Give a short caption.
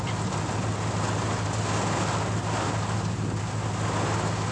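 Steady rain and wind on a pickup truck's roof and windshield, heard from inside the cab, over the low, even hum of the truck's idling engine and its defroster fan blowing.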